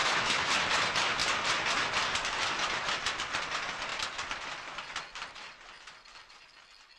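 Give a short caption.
Loom clattering.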